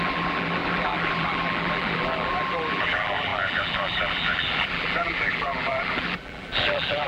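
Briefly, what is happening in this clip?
Helicopter running steadily, a thin high whine sitting over the engine and rotor noise.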